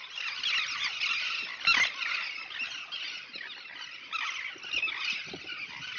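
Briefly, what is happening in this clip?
A large flock of elegant terns calling together over their nesting colony.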